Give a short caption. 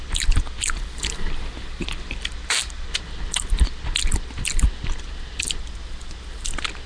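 A person chewing and crunching a mouthful of homemade granola with almonds and sunflower seeds, close to a headset microphone.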